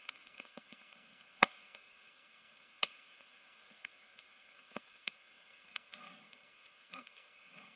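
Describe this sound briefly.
Wood fire crackling in a stone bake oven: scattered sharp pops and snaps at irregular intervals.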